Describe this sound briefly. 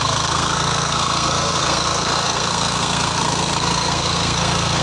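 Power weeder's small engine running steadily at working speed, with a fast, even pulsing beat, as it tills soil between corn rows.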